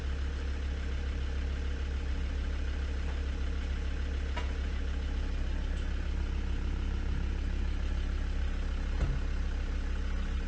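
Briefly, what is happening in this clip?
Land Rover Discovery 2 Td5's five-cylinder turbodiesel engine running steadily in drive, the wheels turning freely with the car up on a lift, heard from inside the cabin.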